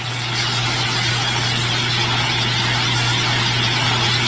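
Loud, steady low hum under a thick hiss, slowly getting louder.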